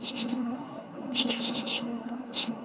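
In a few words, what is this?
nail file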